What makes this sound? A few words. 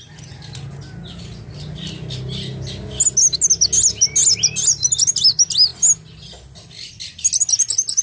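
sunbird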